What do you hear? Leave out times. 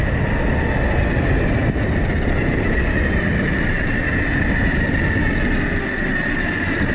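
Arrma Kraton 6S RC car's brushless motor and drivetrain whining, its pitch sweeping up and down several times as it accelerates and slows, over a steady rush of wind and tyre noise on the road surface.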